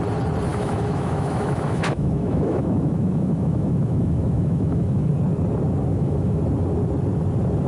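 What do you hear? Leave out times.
Street luge rolling downhill at speed: a steady rush of wind on the microphone and wheels on asphalt.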